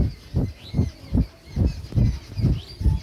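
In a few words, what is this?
thumps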